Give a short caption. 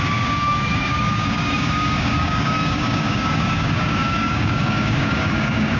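Jet aircraft engine running: a steady rush with a high turbine whine that slowly rises in pitch.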